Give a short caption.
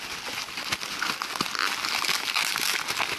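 Plastic bubble wrap crinkling and rustling with many small crackles as it is handled and pulled open from around a package.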